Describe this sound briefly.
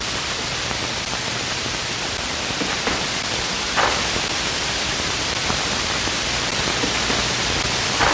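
Steady hiss of an old, worn recording.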